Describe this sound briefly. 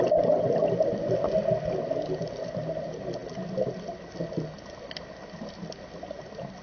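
Scuba diver breathing underwater through a regulator: three short hissing inhalations and three longer bubbling, rumbling exhalations, with quiet water noise between breaths.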